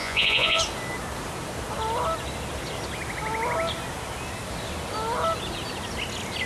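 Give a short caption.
Geese honking over and over in short calls while songbirds sing around them.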